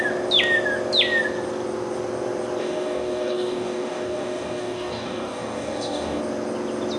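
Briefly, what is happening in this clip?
Male northern cardinal singing.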